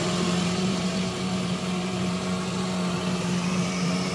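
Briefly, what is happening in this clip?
8 hp Evinrude two-stroke outboard motor running steadily in a test barrel. It runs smoothly with a new fuel pump fitted, after a split fuel-pump diaphragm had been flooding the crankcase and wetting the spark plug.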